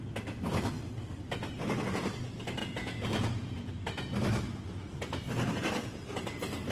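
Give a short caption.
Approaching freight train's locomotive horn sounds two blasts.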